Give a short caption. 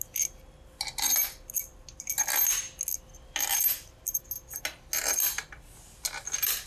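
A handful of steel crankcase bolts clinking against each other and against the aluminium case as they are picked out and set into the bolt holes.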